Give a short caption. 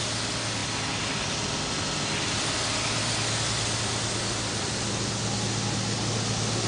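Shelled corn pouring from a semi trailer into a grain auger: a steady, loud hiss of running kernels over the low hum of the auger's drive.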